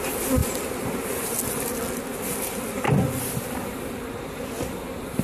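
Honeybees buzzing in a steady hum around an opened hive. There is a short thump about half a second in and a louder knock about two and a half seconds in.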